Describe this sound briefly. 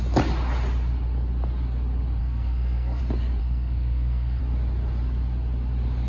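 Jiu-jitsu partners shifting and rolling on a foam mat.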